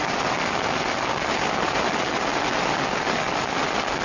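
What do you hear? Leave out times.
Steady rain falling on a lake's surface and the forest around it: an even hiss.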